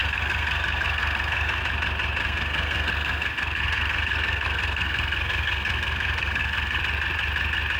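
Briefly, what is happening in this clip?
Ford 8N tractor's four-cylinder engine running steadily at low speed as the tractor is driven slowly forward onto tire chains laid out on the snow.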